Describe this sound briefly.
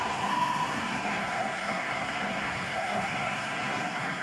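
Electric kitchen blender grinding ta'ameya (Egyptian falafel) paste of soaked fava beans, herbs, onion and garlic.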